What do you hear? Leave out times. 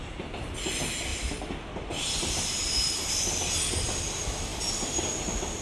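Freight train rolling slowly past, its wheels squealing high and shrill over a steady rumble of the wagons.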